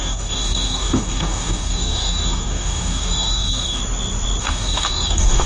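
Crickets trilling steadily, with a higher insect call pulsing about once a second over it. There is a light knock about a second in.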